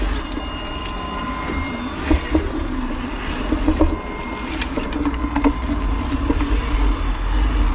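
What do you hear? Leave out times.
Traxxas TRX-4 RC crawler's electric motor and geared drivetrain whining as it creeps over dirt and grass, its pitch wandering with the throttle, with small knocks and crunches from the tyres over a steady low rumble.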